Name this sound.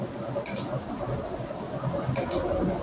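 computer mouse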